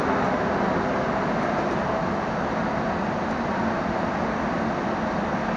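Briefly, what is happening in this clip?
Biesse Rover A 5-axis CNC router machining a wooden workpiece, running with a steady mechanical noise.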